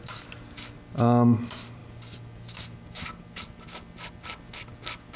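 A threaded metal access cap being unscrewed by hand from a 1985 Honda XR600's left crankcase cover. A few sharp clicks are followed by a run of light ticks, about four a second.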